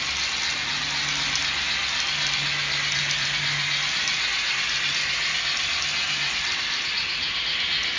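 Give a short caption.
N-gauge model train running on the layout track: a steady rattling hiss of wheels and running gear, with a faint low hum that comes and goes.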